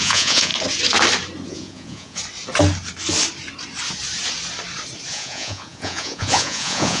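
Rustling of kraft-paper pattern pieces and black lining fabric as they are moved and spread out by hand, with a single thump about three seconds in.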